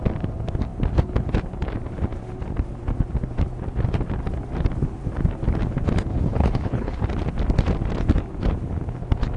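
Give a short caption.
Mazda MX-5 race car's engine heard from inside the cockpit under heavy wind buffeting on the onboard camera microphone.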